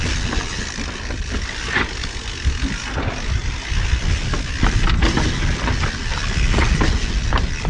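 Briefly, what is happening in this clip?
Mountain bike rolling over rocky dirt singletrack: tyres crunching over rock and gravel, with frequent sharp knocks and rattles from the bike, over a constant low wind rumble on the handlebar camera's microphone.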